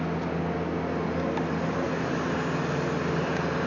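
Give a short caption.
A motor vehicle engine running steadily with an even hum.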